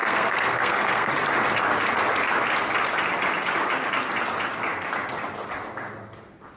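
Audience applauding, the clapping of many hands dying away over the last two seconds.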